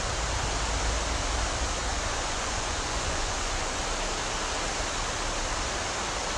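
Steady rushing noise of a swollen river's flowing water, with a low rumble underneath.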